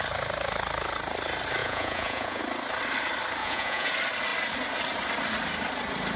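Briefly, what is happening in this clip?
Eurocopter EC135 air-ambulance helicopter lifting off and climbing away overhead: loud, steady rotor and turbine noise.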